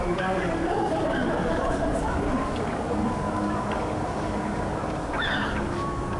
N Quay, Padstow, UK - Padstow Harbour
A bit breezy but a quiet Sunday afternoon off season.
England, United Kingdom, 7 March 2022, 15:00